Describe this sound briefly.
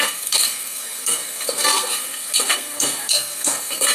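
Chicken frying in a steel pot while a spoon stirs it, with frequent irregular scrapes and clinks against the pot over a steady sizzle.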